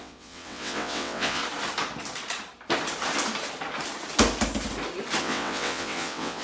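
Rummaging and rustling while digging for a receipt: a continuous crackly rustle with small clicks, and one thump about halfway through.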